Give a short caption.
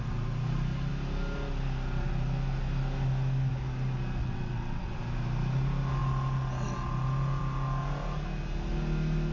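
Segway Villain side-by-side's engine running under way, its pitch rising and falling with the throttle.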